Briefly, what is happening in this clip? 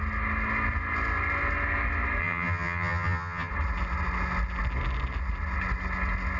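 Mazda MX-5's four-cylinder engine heard from inside the cabin under hard acceleration on a track lap, its pitch climbing through the revs and falling back at each gear change, with a few brief lifts off the throttle. Heavy wind and road rumble run underneath.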